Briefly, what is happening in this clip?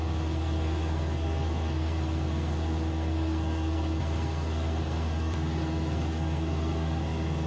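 Single-engine RV-8 propeller plane's engine and propeller in steady cruise, heard from inside the cockpit as an even, unchanging drone.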